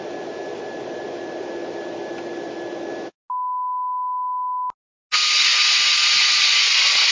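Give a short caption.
Steady jet airliner cabin noise with a faint constant hum as the plane descends over the city.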